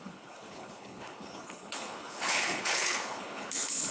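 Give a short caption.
Metal parts of a Honda 110cc engine being handled and fitted on its open crankcase: scraping and rubbing of metal on metal.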